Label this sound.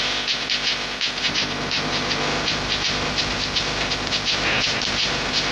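frying food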